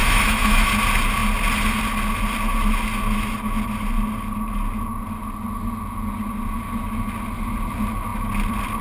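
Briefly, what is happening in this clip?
BMW Z4 Coupé driving on an open road, heard from a camera mounted outside on the car: steady wind rush and road noise with a steady hum underneath.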